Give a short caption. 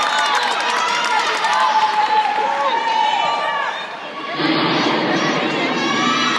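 A group of young women shouting and cheering for a gymnast.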